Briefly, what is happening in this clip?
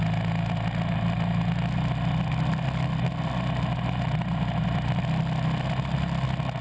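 KTM 350 EXC-F dirt bike's single-cylinder four-stroke engine running under way, loud and steady, its note stepping up or down a few times.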